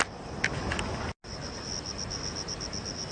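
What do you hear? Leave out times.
A steady, high-pitched insect trill, rapidly pulsing, with a few short breaks, over a faint low rumble.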